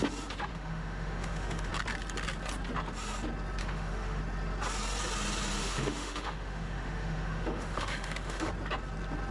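Pilkemaster firewood processor running steadily while it cuts and splits logs, with sharp cracking and splintering of wood and the clatter of split pieces. Two longer rushes of noise come through, one at the start and one just past the middle.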